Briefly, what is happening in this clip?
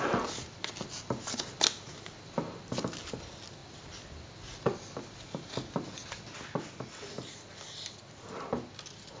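Hands handling paper and string while a torn-off calendar page is tied onto a jar.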